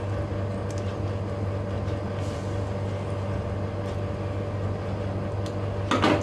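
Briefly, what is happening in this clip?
A hand squelching through thick gram-flour batter in a steel bowl, faint against a steady low hum.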